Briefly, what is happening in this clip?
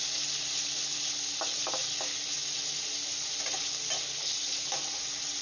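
Onion, garlic and sliced carrots sizzling in hot oil in a wok, stirred with a metal spatula that clicks and scrapes against the pan.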